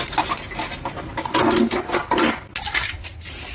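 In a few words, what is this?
tyre inflator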